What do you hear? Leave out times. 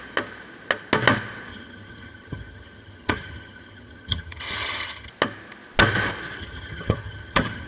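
Fireworks display: aerial shells bursting in sharp bangs, dozens of them in fast irregular volleys.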